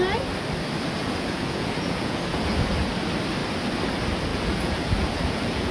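Steady rushing of a mountain waterfall's falling water, an even hiss with no rhythm, with a voice briefly at the start.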